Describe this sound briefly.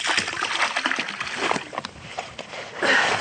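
Water splashing and running off a soaked fabric carp sling as it is lifted out of the lake, in uneven gushes.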